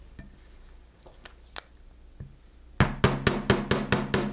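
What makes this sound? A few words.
hammer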